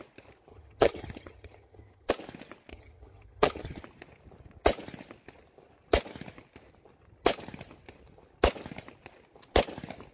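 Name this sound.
rifle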